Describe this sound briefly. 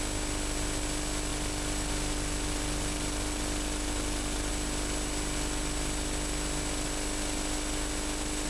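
Steady tape hiss with electrical hum and buzz on the audio track of a VHS recording, with no programme sound.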